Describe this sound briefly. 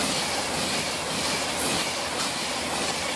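Avanti West Coast Pendolino electric train passing at speed, its wheels clacking over the rail joints.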